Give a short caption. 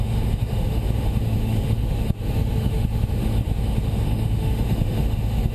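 UH-1 Huey helicopter in flight, heard from inside its open-doored cabin: continuous loud rotor and turbine noise. The character of the noise changes abruptly several times.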